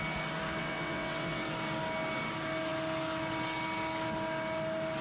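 Shop vac running steadily, a constant whine over the rush of air, as it sucks up dog and cat hair from the floor.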